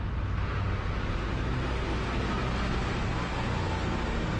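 Street traffic noise: a steady low rumble of road vehicles.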